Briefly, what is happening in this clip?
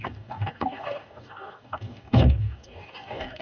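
Fishing hand line being hauled in hand over hand aboard a small boat: scattered light ticks and rustles.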